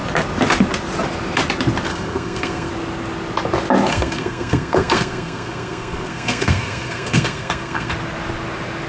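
Footsteps and knocks on the wooden companionway steps and cabin sole of a motor yacht: a series of irregular thumps and clicks, dying away near the end, over a faint steady hum.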